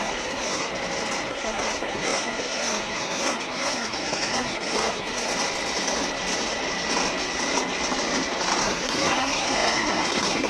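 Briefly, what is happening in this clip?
Bakery roll moulder running: its electric motor and felt-belt rollers turning, a steady machine hum with a thin high whine and a constant patter of small rattling ticks.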